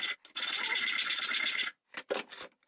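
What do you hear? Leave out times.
Hand file cutting a round metal rod clamped in a bench vise, in two long runs of fast back-and-forth strokes, after several knocks and clatters of tools being handled. It is the rod being filed down for a wheellock's spanning shaft.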